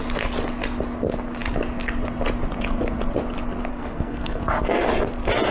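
Close-up crinkling and crackling as gloved fingers peel a wrapper off a soft round green food, in many small crackles. A few bites and chewing follow near the end.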